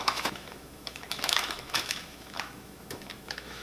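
Solid mango butter pieces being poured from a kraft paper pouch into a metal pouring pitcher: irregular clusters of small clicks and ticks as the pieces hit the pitcher, mixed with the crinkle of the paper bag.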